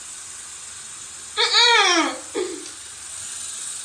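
A woman's high-pitched wordless squeal, rising then falling in pitch and lasting under a second, about halfway through, followed by a short vocal sound.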